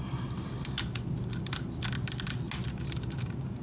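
Hard plastic toy parts of a Transformers Menasor figure clicking and tapping together in irregular small clicks as fingers work pieces into alignment, with one sharper click about two-thirds of the way through.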